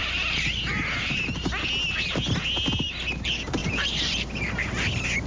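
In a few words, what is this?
baboon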